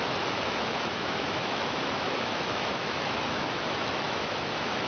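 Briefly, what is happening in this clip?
Mountain creek cascading over boulders, a steady, even rush of white water with no breaks or separate splashes.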